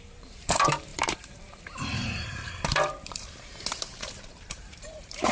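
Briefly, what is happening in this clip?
Splashing and sloshing in shallow muddy water as feet and hands move through it.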